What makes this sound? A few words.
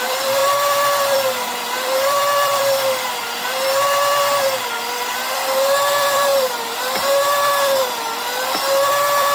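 meat slicer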